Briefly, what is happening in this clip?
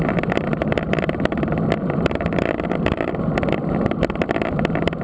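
Steady rush of wind on the camera's microphone, mixed with the hum of a knobby mountain-bike tyre rolling on asphalt.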